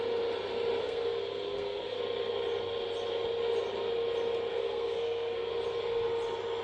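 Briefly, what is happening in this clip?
Electric motor of a Raizer patient-lifting chair running steadily as it lowers the empty seat from fully raised to the floor.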